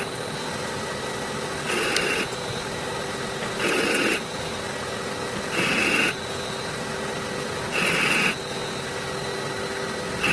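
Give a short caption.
Metal lathe running with a steady machine hum while a threading insert cuts an external thread.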